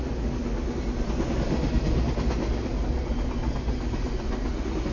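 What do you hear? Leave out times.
Steel wheels of a double-stack intermodal freight train's container well cars rolling steadily past on the rails.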